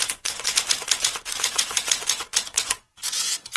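A quick, uneven run of sharp mechanical clicks, about seven a second, like keys being struck, breaking off near the end for a brief hiss and one last click.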